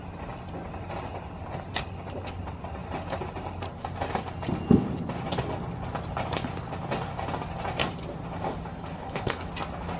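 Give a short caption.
Ground fountain firework burning.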